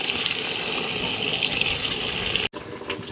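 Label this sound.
running water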